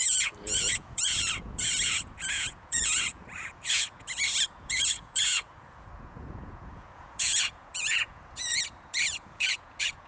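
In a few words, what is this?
fox call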